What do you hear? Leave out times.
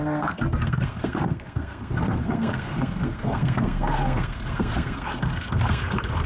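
Dogs pushing a large rubber ball across a wooden deck: a continuous rumble of the ball rolling and bumping over the boards, with claws scrabbling and knocking.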